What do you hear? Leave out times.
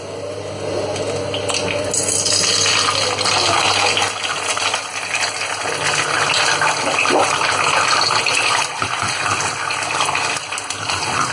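An egg frying in a hot nonstick pan.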